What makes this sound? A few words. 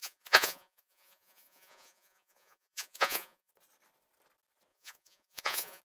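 masking tape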